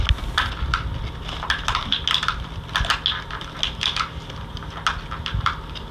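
Tissue paper crinkling in quick, irregular crackles as a small child's hands rummage in a gift bag stuffed with it, with one sharp crackle about half a second in.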